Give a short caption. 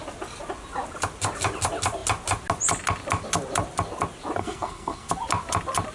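Kitchen knife chopping shallots, chillies and spring onions on a thick wooden chopping block.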